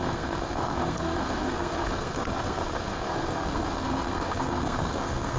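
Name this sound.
insects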